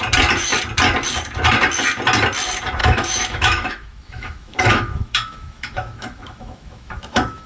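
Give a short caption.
Socket ratchet clicking rapidly as it is swung back and forth, tightening nylock nuts onto bolts through a steel mounting plate.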